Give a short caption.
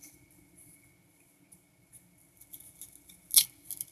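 Eating utensil clicking and scraping against a plate in scattered, irregular light taps, over a faint steady hum.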